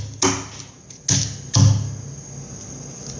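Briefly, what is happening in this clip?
A series of sharp knocks and thuds on a hard surface.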